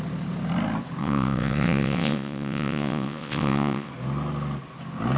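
Off-road 4x4 truck engine revving up and down in about five surges as the truck works up a steep muddy track.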